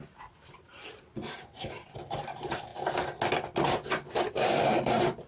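Corrugated cardboard pieces scraping and rubbing against each other and the tabletop as a slotted cardboard sculpture is handled and fitted onto a cardboard-tube stand, with a few light knocks. It starts soft and gets louder in the second half.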